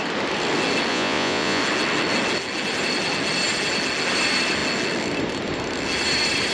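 Penn Battle spinning reel's drag buzzing steadily as a hooked fish runs and pulls line off the spool, with breaking surf behind it.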